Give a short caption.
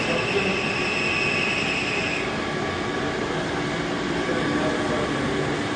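Steady hum of a powered-up DECKEL FP4 NC CNC milling machine.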